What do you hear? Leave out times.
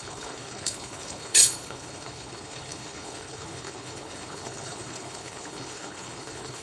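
Milkfish paksiw cooking in a metal wok, sizzling steadily.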